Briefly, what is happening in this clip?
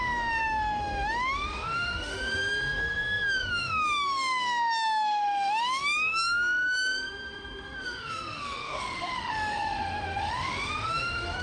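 Metropolitan Police Vauxhall Astra's siren sounding a slow wail.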